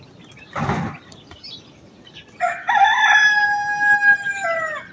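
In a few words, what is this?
rooster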